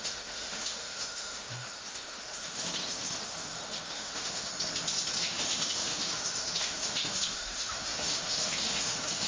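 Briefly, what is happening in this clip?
Shower spray running steadily and splashing over a person standing under it, hissing.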